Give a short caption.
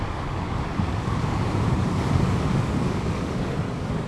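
Underwater sea ambience.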